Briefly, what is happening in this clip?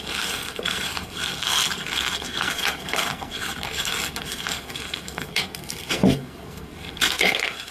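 Reformed gym chalk blocks crushed and crumbled in bare hands: dense crunching and crackling of the chalk breaking into powder.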